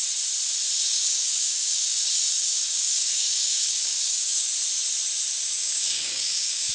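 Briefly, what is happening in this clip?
Iwata HP-CS Eclipse airbrush spraying candy paint.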